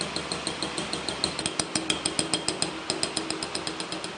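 Small hammer tapping a steel chasing punch along a line in a steel knife blank set in chaser's pitch: quick, even, ringing metal taps, about six a second.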